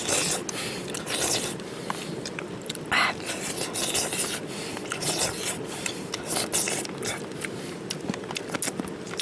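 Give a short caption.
A person eating by hand close to the microphone: chewing and lip smacks, with many short clicks and rustles throughout.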